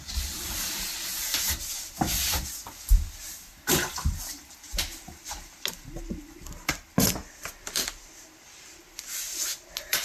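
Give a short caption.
Hand sanding of a wooden cabinet-door frame.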